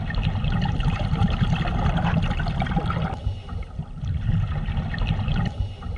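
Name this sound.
water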